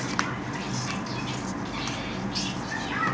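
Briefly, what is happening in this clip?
Freshly filled paper cigarettes being gathered and shuffled by hand on a tabletop: light papery rustling and many small soft clicks, over a steady low hum.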